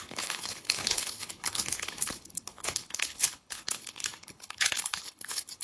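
Foil wrapper of a Pokémon booster pack crinkling and crackling in a string of quick irregular crackles as it is handled and worked open; the pack is hard to tear open.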